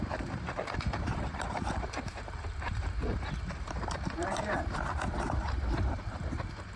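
Horse's hoofbeats on sand as it moves around the pen under a rider, with scattered sharp clicks over a steady low rumble.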